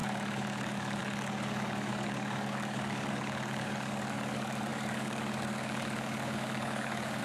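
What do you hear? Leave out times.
Radial aircraft engine with propeller running on a test stand just after starting, a steady low multi-cylinder drone.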